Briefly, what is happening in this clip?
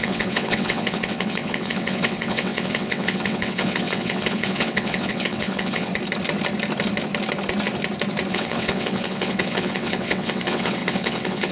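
Wilesco D-20 miniature steam engine running, with its line shaft and belt-driven toy machine tools.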